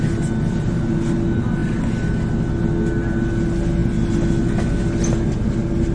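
Athens Metro Line 2 train heard from inside the car as it draws to a stop at a station: a steady low rumble with a held mid-pitched hum. A short sharp hiss comes near the end.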